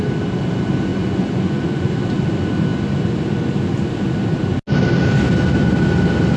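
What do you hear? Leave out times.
Steady cabin noise inside a Boeing 737-800 in flight: the even rumble and hiss of the engines and airflow, with a few faint steady tones.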